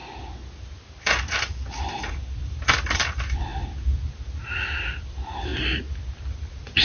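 Fingernails picking at the stuck edge of a roll of washi tape, heard faintly: soft scratches and a few sharp little clicks, the clearest about half a second in and again about two and a half seconds in.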